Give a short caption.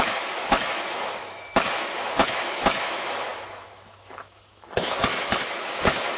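Pistol fired in rapid strings of shots on a practical-shooting stage.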